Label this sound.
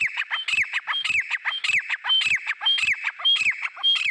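francolin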